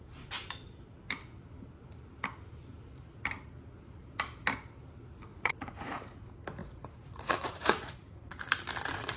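A series of sharp, separate clinks of a metal spoon and a glass dessert cup being handled, with short bursts of scraping and rustling near the end as yogurt is scooped from a plastic tub.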